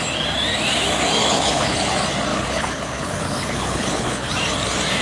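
Electric 1:8 scale off-road RC buggies racing on a dirt track, their motors whining and gliding up and down in pitch as they speed up and slow down, over a steady rush of noise.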